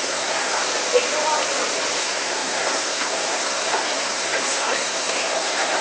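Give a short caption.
Hot water running from a Franke drinks machine's spout into a glass of fresh mint leaves, a steady pour for mint tea.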